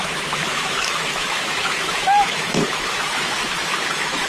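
Shallow creek water trickling steadily over rocks. About two seconds in there is a brief voice sound, and just after it a single sharp tap.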